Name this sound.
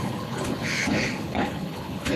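crow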